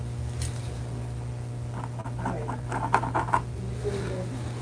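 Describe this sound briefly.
Acrylic paint marker tip dabbing and scratching on paper in many small, light strokes, over a steady low hum.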